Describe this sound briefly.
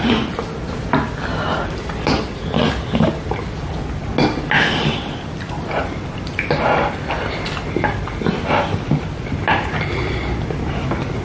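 Small wooden spoons scraping and knocking against plates as rice and stew are scooped up, in irregular clicks and scrapes.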